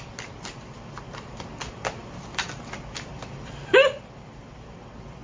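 A deck of tarot cards being shuffled by hand: a quick, irregular run of soft card clicks for about four seconds. About three and a half seconds in comes one short rising vocal sound from the shuffler.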